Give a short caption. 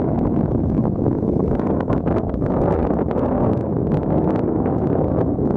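Wind buffeting the microphone outdoors: a loud, steady, low rushing noise with no clear pitch.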